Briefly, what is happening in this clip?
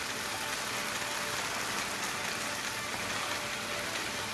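Steady sizzling of food frying in a pan.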